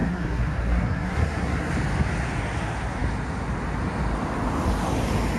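Steady rumble of road traffic with wind buffeting the microphone; the hiss swells briefly about four and a half seconds in.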